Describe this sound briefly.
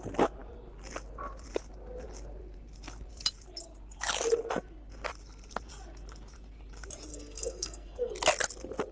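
Close-miked crunching and chewing of golgappe (pani puri).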